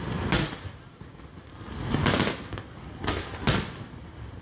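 Aerial fireworks bursting overhead: a sharp bang about half a second in, another around two and a half seconds, and two in quick succession past three seconds, with a low rumble between them.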